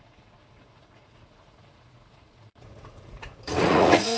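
Handheld immersion (stick) blender switching on about three and a half seconds in and running with a steady whir as it purees raw onions and garlic in a plastic jug, after a near-quiet start.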